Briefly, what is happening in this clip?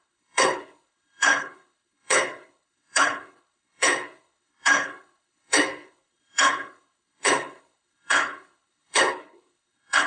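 Comtoise clock ticking, paced to a metronome's 70 beats per minute.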